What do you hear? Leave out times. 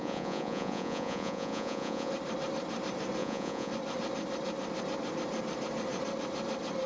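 Sieg C6 lathe running on its DC motor and speed control. It first turns slowly with a steady whine.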